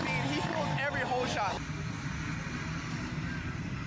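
A man's excited yell, then, after a cut about two seconds in, several off-road dirt bike engines running steadily together at a race start line.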